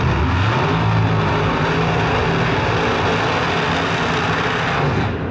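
Ford Probe drag car doing a burnout: the engine held at high revs, with steady screeching, hissing noise from the spinning rear tyres. The engine note steps up about half a second in.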